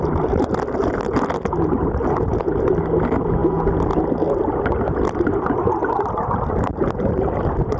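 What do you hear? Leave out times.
River water heard through a submerged camera: a muffled, dull water noise with the highs cut off.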